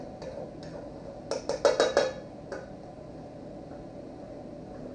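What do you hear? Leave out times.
Dishes clinking and clattering as plates are handled on a kitchen counter.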